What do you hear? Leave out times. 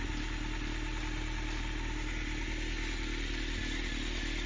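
Honda CB 1300 Super Four's inline-four engine idling steadily, its note unchanged.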